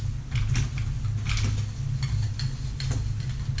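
Plastic clicks and rattles of an AmazonBasics 60-inch lightweight tripod's head and centre column being handled and adjusted, a few irregular clicks each second over a steady low hum.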